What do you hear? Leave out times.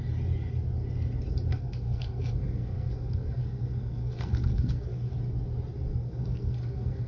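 Small scattered clicks, taps and scrapes of a tool and fingers working texture paste onto a glass bottle, over a steady low hum.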